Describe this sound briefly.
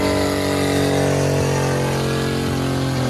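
Chevrolet Equinox V6 engine held at high revs with the throttle wide open while it overheats, spraying coolant and steam, as it is deliberately run to destruction.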